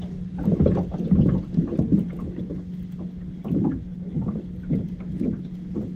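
Small aluminium boat rocking on the water: soft, irregular knocks and splashes of water lapping against the hull. Under them runs a steady low hum from an electric trolling motor.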